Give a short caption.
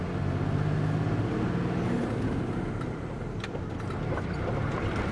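Propane bobtail tanker truck driving on a gravel road, heard from inside the cab: the engine runs with a steady low hum under the noise of the tyres on gravel.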